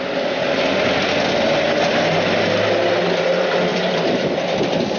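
A heavy road vehicle's engine passing by, swelling to its loudest about two seconds in and then fading, its low engine note dropping away a little past halfway.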